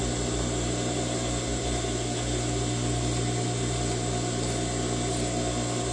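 Scissors snipping through quilted fabric and batting, faint and soft, over a steady low electrical hum.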